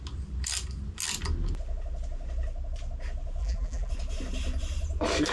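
Socket ratchet on the crank pulley bolt of a Toyota 7K engine: a few separate clicks, then a fast, even run of ratchet clicks from about one and a half seconds in as the handle is swung, with one louder metal clunk near the end.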